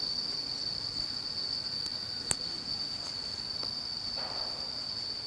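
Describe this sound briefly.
Insects chirring steadily in the woods, one continuous high-pitched drone.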